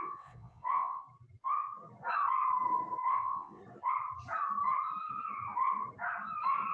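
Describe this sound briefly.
Dogs giving a long run of short, high-pitched cries.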